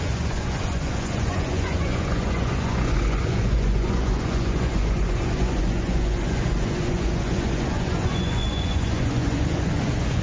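Steady city street noise: cars and motorcycles passing, under a heavy low rumble of wind on the microphone.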